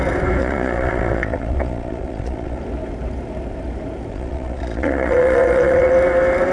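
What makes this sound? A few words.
bicycle ride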